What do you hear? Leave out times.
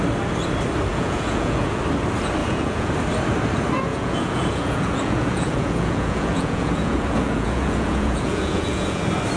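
Steady road traffic noise with indistinct voices.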